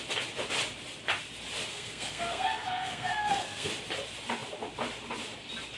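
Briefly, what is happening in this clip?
Chickens clucking.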